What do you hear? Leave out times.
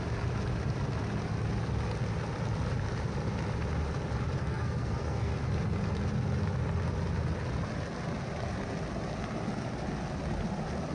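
City street ambience: a steady rush of traffic noise with wind buffeting the microphone, the low rumble swelling and easing in gusts.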